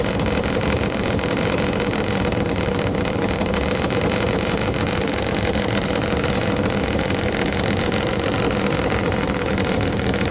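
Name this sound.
motorcycle engine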